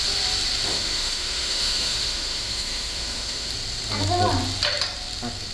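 Chicken and cauliflower soup cooking in a wok just after water has been added, giving a steady sizzling hiss. A brief voice sound comes about four and a half seconds in.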